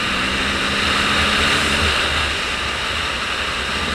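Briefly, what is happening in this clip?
A running vehicle engine under a steady rushing noise of wind or travel.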